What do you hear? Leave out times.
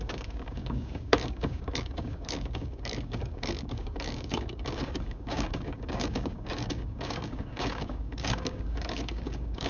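Ratchet wrench with a 12 mm socket clicking rapidly and unevenly as it undoes one of the bolts holding the top of the steering column.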